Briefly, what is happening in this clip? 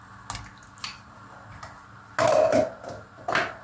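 Cooking pot being handled while lentil soup is salted: utensils and lid knock and clatter against the pot in several short bursts.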